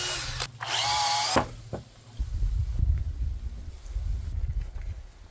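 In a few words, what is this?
tractor engine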